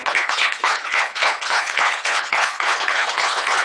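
Audience applauding, with separate hand claps standing out.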